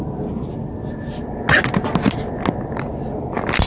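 Handling noise from a smartphone being moved and gripped in the hand: a few sharp clicks and knocks, the loudest near the end, over a steady low rumble.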